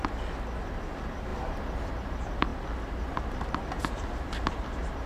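Scattered sharp knocks and taps on a hard tennis court, tennis balls bouncing and shoe steps, about eight in all and bunched in the middle, over a steady low hum.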